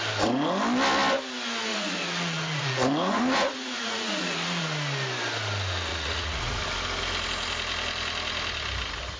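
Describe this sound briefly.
Toyota 4A-GE 20-valve Blacktop 1.6-litre inline-four breathing through open 110 mm velocity stacks with no air filter. It falls back from a rev to a steady idle.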